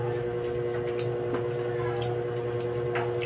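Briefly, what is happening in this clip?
Steady hum with two held tones, with faint, scattered clicks and ticks from eating at a table.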